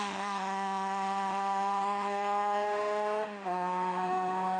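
Race-prepared Renault Clio's engine running hard at high revs as it drives up a hill-climb course, its pitch nearly steady and stepping down slightly about three and a half seconds in. The engine sound stops abruptly at the very end.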